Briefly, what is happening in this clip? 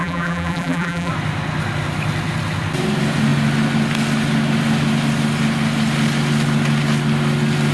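Fire engine diesel engines running steadily at the scene, a continuous deep drone.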